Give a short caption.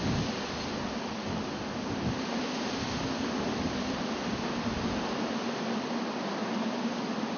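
Storm wind blowing across the microphone: a steady, loud rushing noise with gusts.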